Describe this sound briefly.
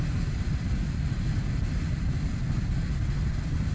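Four-wheel-drive vehicle driving along a sand beach, heard from a camera mounted on its outside: a loud, steady rush of wind on the microphone mixed with engine and tyre noise.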